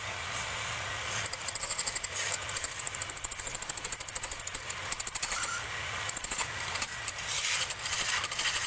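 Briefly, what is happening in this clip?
Wood lathe running with a steady low hum while a hand-held turning tool cuts across the face of a large spinning wooden disc, giving a rough scraping sound with rapid fine ticks that comes and goes as the tool is pressed in.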